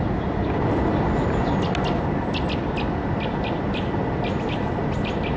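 A small bird giving a run of short, high chirps, a few a second, over a faint steady hiss of open-air background. A single sharp click about two seconds in is the loudest sound.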